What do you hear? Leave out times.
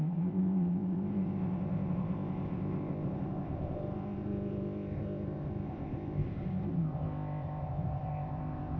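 Car engine heard from inside the cabin while lapping a circuit.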